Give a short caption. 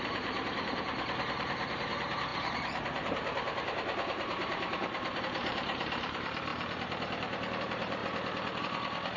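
T-25 tractor's two-cylinder air-cooled D-21 diesel idling with a rapid, even clatter, freshly rebuilt with new piston rings and restored cylinder heads. Through it runs a light tapping that the owner cannot yet place.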